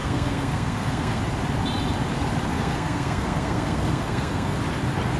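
Steady low rumbling outdoor background noise, with a brief high chirp about one and a half seconds in.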